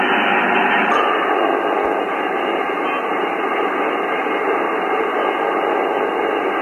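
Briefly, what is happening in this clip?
Amateur HF transceiver receiving the 17 m band in upper sideband: steady band static hiss through the receiver's narrow voice filter, with no clear station audible.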